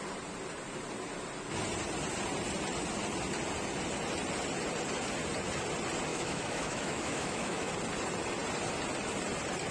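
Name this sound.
rain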